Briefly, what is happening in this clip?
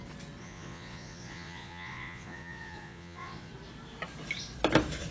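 A ceramic plate and cutlery being handled on a table: a few sharp clinks and knocks.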